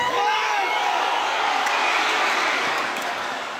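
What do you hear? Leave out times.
Basketball game crowd in a gymnasium: a ball dribbling on the hardwood court under steady spectator chatter and shouts.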